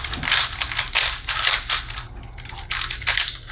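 Two 3x3 speedcubes being turned fast at the same time: a dense, irregular clatter of plastic clicks as the layers snap round.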